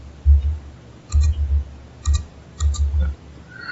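Computer mouse button clicking faintly several times at irregular intervals, some clicks in quick succession.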